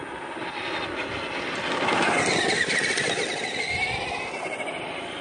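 Traxxas electric RC car driving past: its motor and gear whine grows louder, peaks about halfway through, then fades away.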